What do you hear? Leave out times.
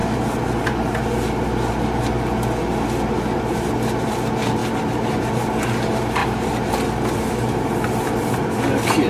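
Dry towel wiping and rubbing the plastic floor of a freezer compartment, soft scattered scrapes and taps over a steady low hum.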